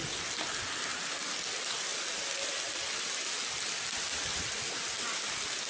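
Amplified sound of ants: a steady hiss with a few faint scattered ticks.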